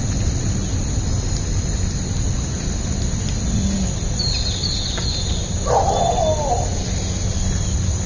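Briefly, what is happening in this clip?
Steady high-pitched drone of insects, with a few bird calls over it.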